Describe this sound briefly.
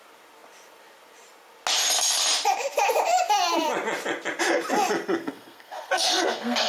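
A sudden clatter.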